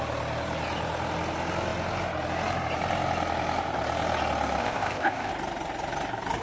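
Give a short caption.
Mahindra 575 tractor's four-cylinder diesel engine running hard under load as it pulls a trolley over rough grassy ground.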